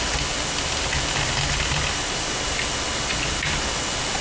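Several scattered computer keyboard keystrokes, light single clicks a second or so apart, over a faint low hum.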